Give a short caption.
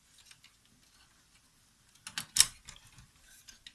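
Scattered clicks, knocks and light rattles of a cassette deck's screws and sheet-metal case being handled as the deck is taken apart.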